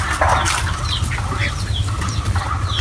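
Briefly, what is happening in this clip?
Two dogs play-fighting on dry grass and leaves, with short rustling scuffles a few times, while short high chirping animal calls come and go.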